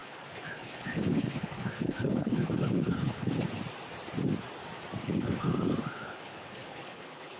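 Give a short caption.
Small birds chirping on and off, short calls that bend up and down in pitch.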